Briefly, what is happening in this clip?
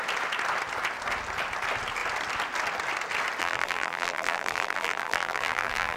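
Audience applauding.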